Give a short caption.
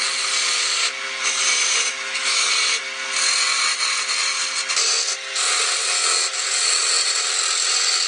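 Wood lathe spinning a wooden blank while a hand-held turning chisel cuts into it: a steady scraping hiss of wood being shaved.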